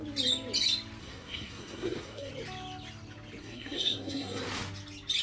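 Flock of budgerigars calling, with short high chirps now and then over lower wavering calls, and wings flapping as a hand net is swung among them to catch a young bird.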